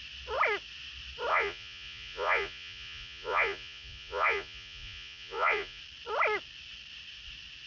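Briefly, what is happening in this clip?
Male see-see partridge calling.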